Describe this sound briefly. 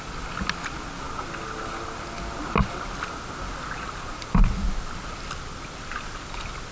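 Small waves lapping and splashing against the hull of a Pungo 140 kayak under way on choppy water, with a handful of sharp knocks against the boat.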